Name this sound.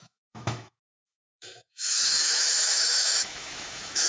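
faucet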